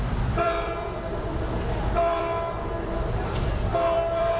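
An approaching NJ Transit diesel locomotive's air horn sounds three blasts of a chord of several tones, starting about half a second, two seconds and four seconds in. The last blast is still held at the end. A low rumble runs underneath.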